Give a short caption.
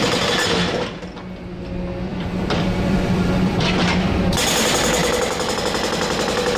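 Hydraulic breaker on a Cat excavator hammering in rapid, continuous strokes.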